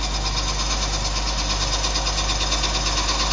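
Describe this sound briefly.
Wood lathe running with a steady motor hum as a turning tool cuts a spinning birch bowl blank.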